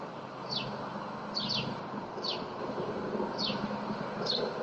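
A small bird chirping: short high notes that fall in pitch, repeated about once or twice a second, over a faint steady background hum.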